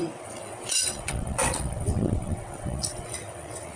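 Plates and kitchen utensils clinking as dishes are handled: three sharp clinks in the first half, with a low rumble of movement around the middle.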